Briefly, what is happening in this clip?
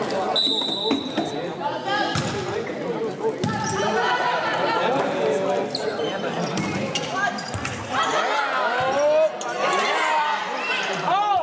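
Volleyball match in an echoing gym: players and spectators shouting and cheering over the thuds of the ball being hit and bouncing.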